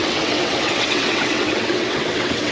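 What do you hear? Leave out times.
Water running and splashing steadily in a bait shop's live-shrimp tank, with a pump's steady hum under it.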